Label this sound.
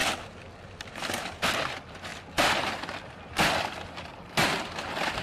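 palm leaves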